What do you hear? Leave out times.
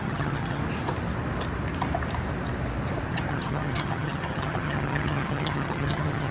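A four-month-old German Shepherd puppy chewing raw chicken, with irregular sharp clicks and crunches scattered throughout, over steady background noise.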